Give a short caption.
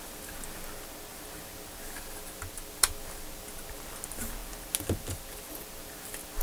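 Scattered small plastic clicks and scrapes as an old nickel-cadmium battery pack is pried and lifted out of a Fluke 123 ScopeMeter's plastic battery compartment.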